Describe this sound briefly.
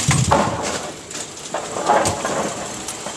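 Brunswick pinsetter running a cycle: bowling pins clatter and knock irregularly as they drop into and ride the pinwheel.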